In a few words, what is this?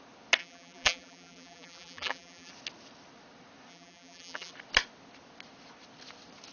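packaging handling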